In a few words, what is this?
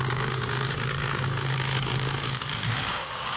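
jigsaw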